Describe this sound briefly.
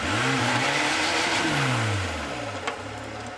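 Vitara off-road truck's 1.9 TDI turbo-diesel engine revving hard in two surges under load as it climbs a steep dirt bank.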